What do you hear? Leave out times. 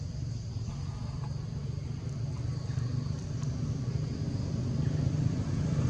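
A motor vehicle passing by.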